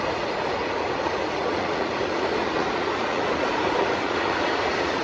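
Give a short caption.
Long Indian Railways goods train of covered freight wagons rolling steadily past, a continuous rumble of wagon wheels on the rails with a thin steady ringing tone above it.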